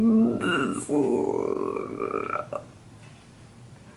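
A woman's soft, wordless voice sounds, drawn out and trailing off, then near silence from about three seconds in.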